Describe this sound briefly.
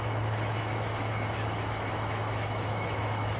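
Cement tank wagons of a freight train rolling steadily past, a continuous low rumble that slowly eases.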